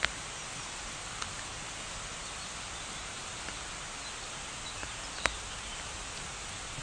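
Steady hiss of rain falling on a forest nest, heard through the nest camera's microphone, with two sharp, loud taps of drops striking the camera, one right at the start and one past the middle, and fainter ticks between.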